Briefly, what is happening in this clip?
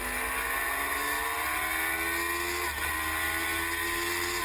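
Yamaha R1 four-cylinder motorcycle engine in a Sylva Phoenix race car, heard from the cockpit at racing speed.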